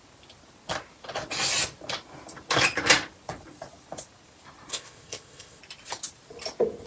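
Paper trimmer cutting cardstock: a few short scraping passes of the cutting head along its rail, followed by light clicks and rustles as the trimmed paper piece is handled.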